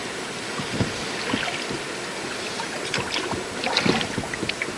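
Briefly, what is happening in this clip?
Rowing a small rowboat with oars: water splashing and swishing as the blades dip and pull, water lapping against the hull, and short knocks at irregular intervals.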